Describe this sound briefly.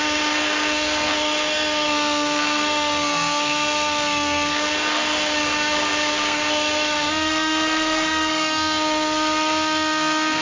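Motor and propeller of a radio-controlled Super Cub model plane, heard from on board as a loud, steady buzzing whine.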